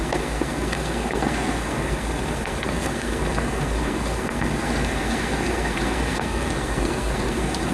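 A small low-temperature Stirling engine running quietly on heat from a cup of hot water: a faint background with a handful of faint, irregularly spaced ticks from its gears and linkage.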